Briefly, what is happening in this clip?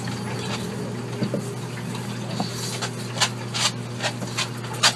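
Baby hamsters scrambling in a plastic hamster wheel.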